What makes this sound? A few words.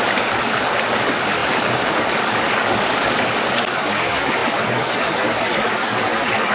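stream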